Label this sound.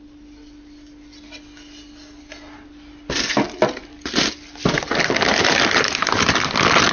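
plastic bag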